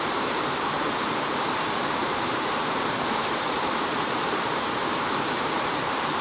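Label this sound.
ambient noise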